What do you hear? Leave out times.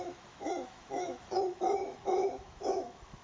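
Mantled howler monkey calling.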